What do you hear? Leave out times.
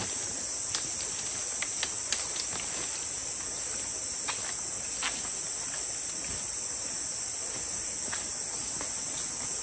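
Rainforest insects making a steady high-pitched drone.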